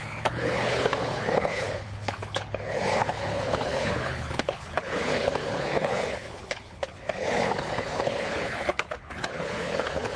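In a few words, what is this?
skateboard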